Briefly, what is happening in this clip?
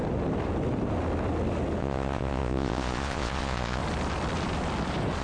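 Steady wind rush and low rumble on an exterior microphone of a light propeller aircraft, with its engine and propeller running, as it touches down and rolls out after landing.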